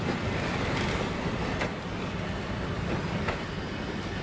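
Vintage passenger coaches rolling past close by: a steady rumble of wheels on rail, with sharp clicks as the wheels cross rail joints.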